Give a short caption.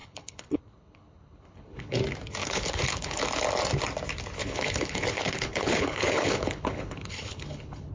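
Plastic wrapping on a stack of pressed popcorn cakes being torn open and crinkled by hand, with sharp clicks as the cakes are handled, and a few short pauses.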